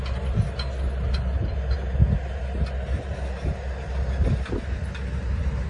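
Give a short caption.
Ashok Leyland diesel tipper truck driving on a rutted dirt track: a steady low engine rumble with irregular clanks and rattles scattered through it.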